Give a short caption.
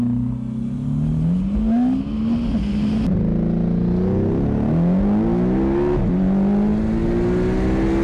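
Sports car engine accelerating hard on a race track, its note climbing and dropping back at each upshift through several gears.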